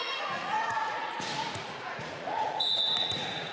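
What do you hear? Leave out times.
Volleyball gym ambience.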